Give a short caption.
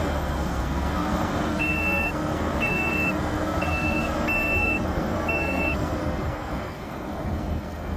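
Diesel engine of a tracked skid steer working under load, its revs rising and holding in several stretches, with a backup alarm beeping in two short runs, five beeps and later three.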